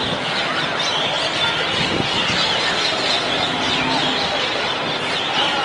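A large flock of bank mynas calling together: a dense, steady chatter of many overlapping chirps.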